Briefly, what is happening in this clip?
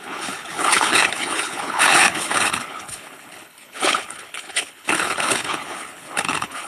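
Dry palm fronds rustling and crackling, with snapping and tearing of fibrous stalks, as a young fan palm is wrenched and pulled out of the ground by hand. The noise comes in uneven bursts.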